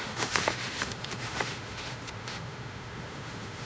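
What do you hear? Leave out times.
Zipper on a OneTigris tent's carry bag being pulled open.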